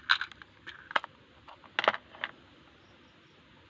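A few sharp clicks and taps of small plastic and metal parts being handled by hand, about five over two and a half seconds, the loudest a double click about two seconds in.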